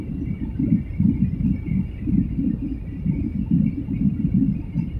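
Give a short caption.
Jet airliner cabin noise during the climb after takeoff: a steady low rumble from the engines and airflow.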